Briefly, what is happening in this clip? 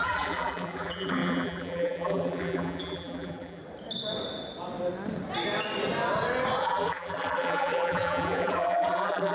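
A basketball being dribbled and bouncing on a hardwood gym floor, with short high sneaker squeaks, in a large echoing gym.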